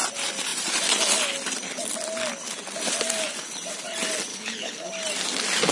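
A dove cooing in a run of short repeated notes, with leaves and vines rustling against the phone, loudest near the end.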